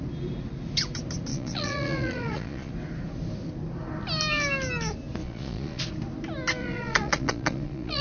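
A young calico kitten meowing about four times, each meow sliding down in pitch, with a few sharp clicks between the calls.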